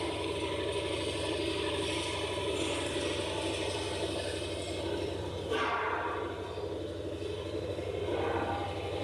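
A steady mechanical hum and whirr, with a brief louder rush about five and a half seconds in and a smaller one near the end.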